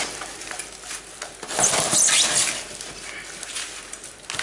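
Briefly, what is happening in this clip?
A soil-block maker being pushed and scraped through wet, sticky potting compost in a tray as its cells are packed full: irregular scraping and rustling in short bursts, about six of them louder than the rest.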